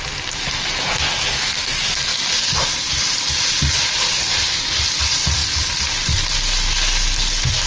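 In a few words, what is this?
frying pan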